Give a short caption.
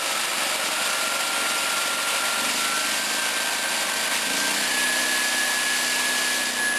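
A swing saw with a 700 mm circular blade, driven by a 13 hp petrol engine, running without cutting.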